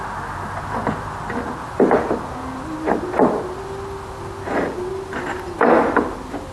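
Irregular wooden knocks and clunks, about six of them, as lumber boards are handled and set against a wooden workbench frame; the loudest comes about five and a half seconds in.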